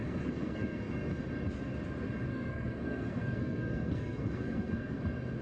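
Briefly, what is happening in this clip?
Freight train of tank cars rolling steadily past at close range, its wheels clattering over the rails in a continuous rumble. A thin steady high-pitched tone runs on top of the rumble.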